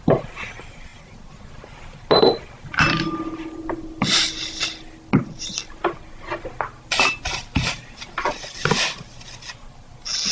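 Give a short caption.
Small clinks and taps of metal tools and a stained glass box being handled on a workbench, scattered irregularly, with a few short hisses in between.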